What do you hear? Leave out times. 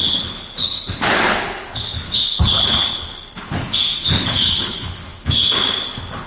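Squash rally.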